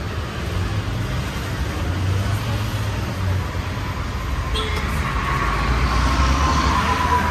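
Street traffic: a steady low rumble of passing vehicles that grows louder in the second half, with a thin whine coming in about four and a half seconds in.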